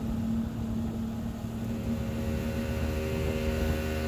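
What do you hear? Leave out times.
Motorboat engine running under way, a steady drone over a low rush of water and wind.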